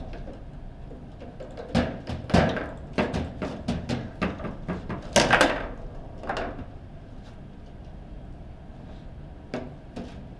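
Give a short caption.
Table football in play: irregular sharp knocks and clacks of the ball, the plastic figures and the rods.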